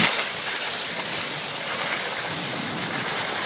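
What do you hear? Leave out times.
Skis sliding over snow with wind rushing on the microphone, filmed while skiing.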